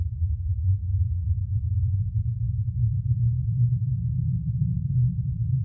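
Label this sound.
rumble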